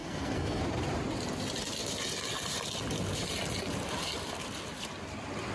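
Plastic bag crinkling and crackling as it is squeezed and handled, thickest between about one and a half and four seconds in, over a steady rushing hiss.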